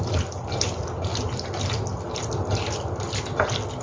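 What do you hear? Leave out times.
Raw sliced beef being mixed and squeezed by hand in a glass bowl with oil and soy sauce: irregular wet squelching and smacking sounds, over a steady low hum.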